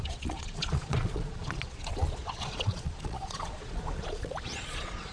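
Water splashing and lapping at the side of a fishing boat as a lure is worked through the surface right beside the hull, with scattered small clicks and knocks.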